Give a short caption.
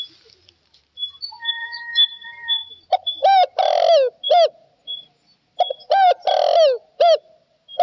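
Spotted dove cooing.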